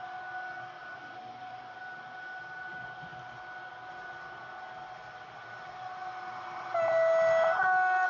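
Nusser Modell sound decoder in a Jägerndorfer H0 model of the ÖBB class 1116 Taurus electric locomotive, playing its running sound as a steady electric whine. About six and a half seconds in it sounds a loud two-tone horn, a lower note then a higher one, lasting about a second and a half.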